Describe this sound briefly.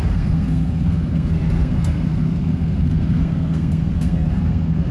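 Cabin noise of an Airbus A350-900 taxiing: a steady low rumble with a constant hum from the Rolls-Royce Trent XWB engines at idle and the cabin air system, with a few faint knocks.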